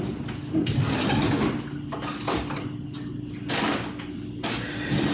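A few separate knocks and rustles of kitchen things being handled while a food storage container is fetched, over a faint steady hum.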